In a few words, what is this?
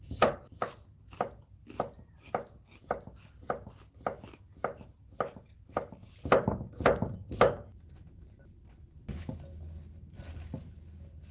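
knife chopping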